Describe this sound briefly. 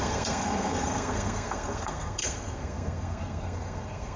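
Power rake's small engine running at a distance, a steady low hum, with a few sharp clicks over it.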